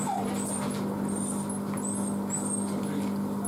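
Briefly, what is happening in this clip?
Beko DFS05010S freestanding dishwasher running a wash cycle: a steady, fairly quiet motor hum.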